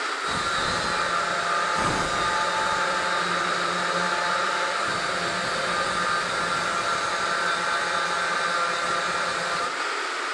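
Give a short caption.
Hand-held angle grinder running against steel, a steady high whine over constant grinding noise.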